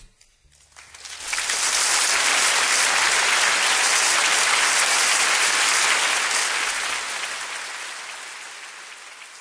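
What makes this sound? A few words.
applause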